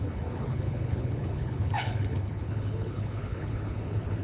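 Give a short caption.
Busy street traffic: a steady hum of passing motorbikes, auto-rickshaws and cars.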